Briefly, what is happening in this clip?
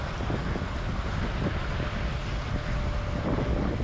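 Wind blowing on a microphone: a steady low rumble that rises and falls in gusts.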